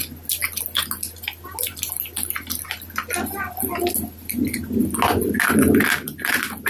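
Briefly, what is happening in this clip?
Close-miked chewing and crunching of food.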